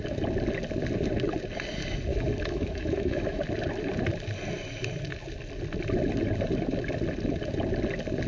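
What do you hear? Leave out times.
Muffled underwater sound through a camera housing.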